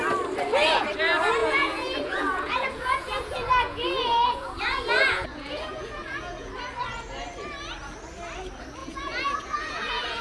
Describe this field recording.
In the morning shortly before noon at a kindergarden. Kids gathering in a row while others play in the sand outside. A group leaving for lunch waving good bye. soundmap d - social ambiences and topographic field recordings